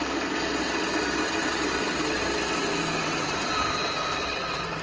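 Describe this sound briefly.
Machine spindle turning a freshly hand-sharpened 3/8-inch drill bit under power feed, cutting through a metal block.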